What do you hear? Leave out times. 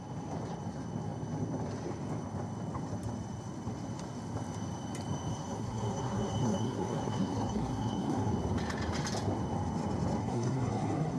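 A long CAF Urbos low-floor tram rolls slowly past on a curve, its wheels on the rails making a steady rumble that grows louder as the cars go by close. Thin high tones run over it, and short high wheel squeals come several times.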